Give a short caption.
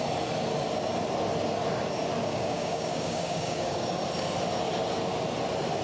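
Kärcher WD 2 wet-and-dry vacuum cleaner with a 1200 W motor running steadily, with a high whine, while its floor nozzle is drawn over a soaked carpet, sucking up the water.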